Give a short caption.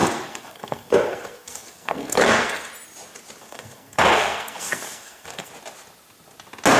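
Plastic retaining clips of a 2002 Honda CR-V front door trim panel popping out of the door one after another as the panel is pulled off by hand.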